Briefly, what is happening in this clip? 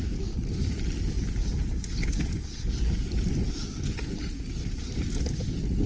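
Mountain bike rolling fast down dirt singletrack: a steady rumble of wind on the microphone and tyres on the trail, with scattered clicks and rattles from the bike.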